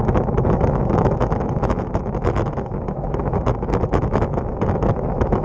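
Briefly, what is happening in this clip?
Road bike rolling along a rough country lane, heard through a handlebar-mounted camera: a steady rumble of wind on the microphone and tyre and road vibration, with many small knocks from bumps in the surface.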